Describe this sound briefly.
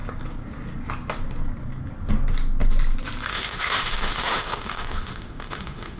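Foil wrapper of an Upper Deck hockey card pack crinkling and tearing as it is opened by hand, in three bursts.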